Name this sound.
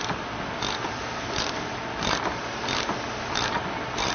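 ratchet wrench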